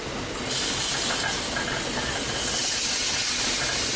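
Milk pouring from a carton into a glass bowl of cut fruit and ice: a soft, steady splashing patter that gets brighter about a second in.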